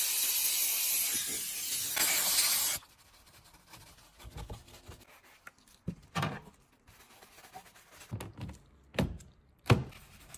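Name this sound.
steam cleaner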